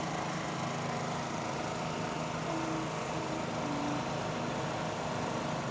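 A small engine running steadily with an even hum, with market background noise.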